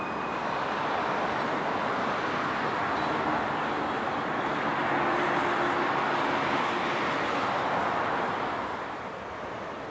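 Steady rolling rush of passing rail or road traffic that swells for several seconds and eases off near the end, with a brief high wheel squeal right at the start.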